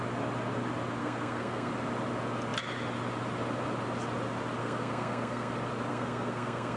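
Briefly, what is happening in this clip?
Large Stanko engine lathe running under power with its feed engaged: a steady drive hum and gear whir.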